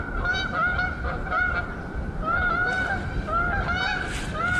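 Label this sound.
goose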